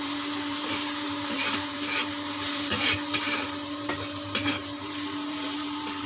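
Fish frying in oil in a pan over a wood fire, sizzling steadily, with a few light clicks about two and a half and four and a half seconds in.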